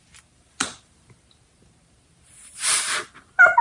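A light click about half a second in, then near the end a sharp gasp and a short, high-pitched squeal of surprise, muffled behind a hand.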